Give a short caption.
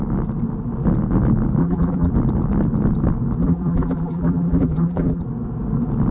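Road bike rolling over rough, cracked asphalt, heard through a bike-mounted camera: a steady low rumble from the tyres with constant small rattles and clicks.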